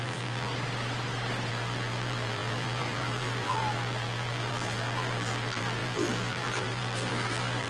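Two sharp metal clanks about a second apart as a pair of 100-pound hex dumbbells are lifted off a metal rack, over a steady low hum in the room.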